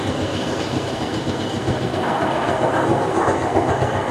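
CP Class 1400 diesel-electric locomotive idling at a standstill: a steady low engine hum.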